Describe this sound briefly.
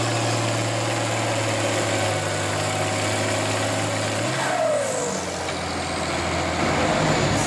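International Harvester farm tractor engine pulling a weight-transfer sled at a steady, held pitch.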